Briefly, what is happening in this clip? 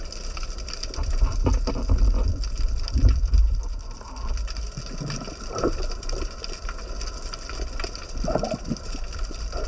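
Underwater audio picked up by an action camera in its waterproof housing.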